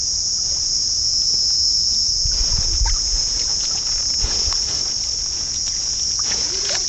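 A steady, high-pitched insect chorus, with a few faint splashes as a fishing net is hauled out of the water into a boat.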